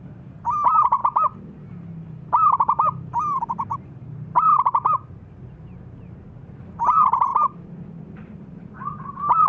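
Zebra dove cooing: about six short phrases of rapid, staccato rolled notes, each under a second long, coming every one to two seconds.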